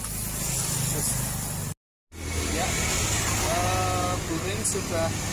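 A motor engine running steadily, with an abrupt break about two seconds in.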